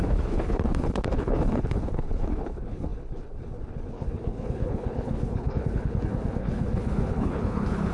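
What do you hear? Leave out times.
Motorcycle engine running under way, heard from the rider's seat.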